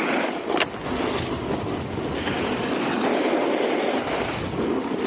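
Snowboard running over packed snow: a steady scraping hiss of the board sliding on the snow, mixed with wind rushing over the microphone. A sharp click about half a second in.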